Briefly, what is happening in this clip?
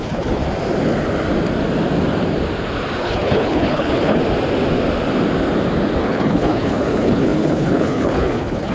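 Ocean surf breaking and washing over a rock shelf, with wind buffeting the microphone.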